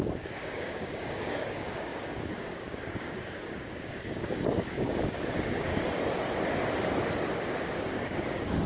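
Sea surf breaking and washing up a sandy beach, a steady rushing that swells louder about halfway through, with wind buffeting the microphone.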